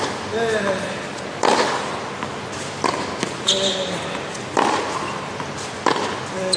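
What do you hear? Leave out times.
A long tennis rally on a hard court.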